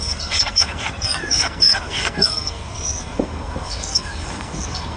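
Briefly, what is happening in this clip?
A dog whimpering in many short, high-pitched squeaks.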